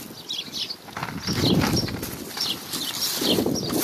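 Wind gusting against the phone's microphone, with the strongest rumble about one and a half seconds in and another near the end, over light rustling and knocking of items being handled.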